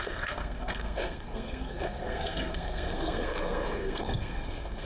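Fish curry being poured and scraped out of a metal cooking pan into a stainless steel bowl: a few clanks of metal rim on metal in the first second, then the soft slop and slide of the curry.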